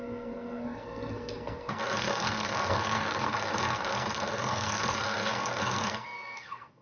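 KitchenAid electric hand mixer running, a steady hum that rises in pitch about half a second in, then much louder and rougher from about one and a half seconds in as the beaters blend the almond-flour quick-bread batter. It winds down near the end, followed by a short knock.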